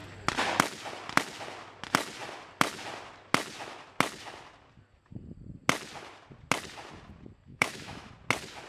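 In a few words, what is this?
gunshots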